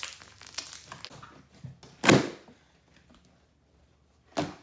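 Large batch of glue and hand-soap slime being kneaded with soft sticky crackles, then two short loud bursts about two seconds apart, the first the louder, as trapped air pockets in the slime pop.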